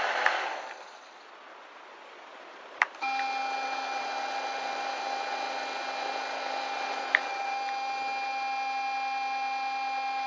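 Small DC motor fan with a plastic propeller whirring, dying down about half a second in. After a sharp click it runs with a steady high electric whine, with another click partway through, until the sound cuts off just before the end.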